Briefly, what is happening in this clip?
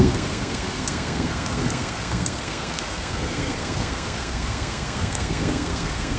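Steady rain with low rolls of thunder.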